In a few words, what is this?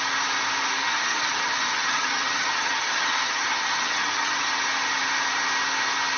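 hair dryer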